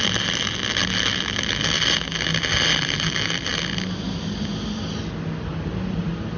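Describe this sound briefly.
TIG welding arc on brass.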